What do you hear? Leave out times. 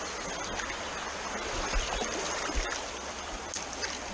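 Shallow stream running over stones.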